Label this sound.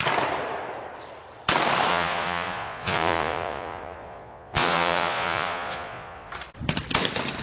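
shotgun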